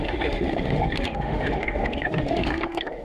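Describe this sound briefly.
Scuba regulator exhaust.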